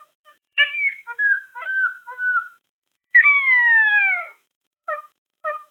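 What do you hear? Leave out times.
Alexandrine parakeets calling.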